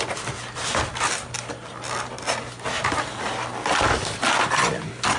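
Cardboard shipping box being handled and opened: rustling and scraping of cardboard and packing, with a few sharp knocks, the loudest about four seconds in.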